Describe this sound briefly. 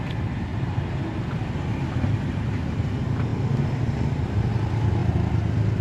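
Steady low rumble of street traffic.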